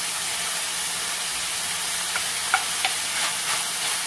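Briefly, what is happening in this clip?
Diced onion and red bell pepper sizzling with browned ground meat in a hot stainless steel pan, a steady hiss.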